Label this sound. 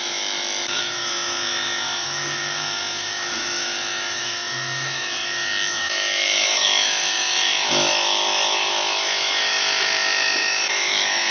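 electric motor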